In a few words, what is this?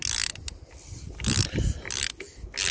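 ratchet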